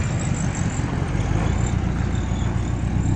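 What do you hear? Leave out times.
Rebuilt Subaru Forester XT's turbocharged EJ25 flat-four running as the car drives up and pulls in close.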